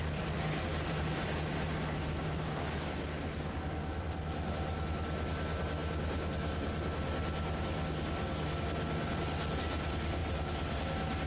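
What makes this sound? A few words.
diesel locomotive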